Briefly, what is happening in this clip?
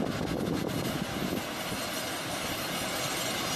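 Heritage Tait electric suburban train approaching and running past, its wheels clacking over the rail joints.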